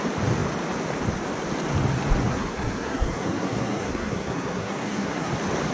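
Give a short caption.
Fast water of a rocky mountain trout stream rushing through a riffle: a steady, even rushing hiss.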